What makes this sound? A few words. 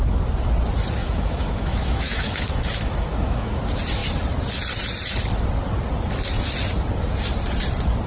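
footsteps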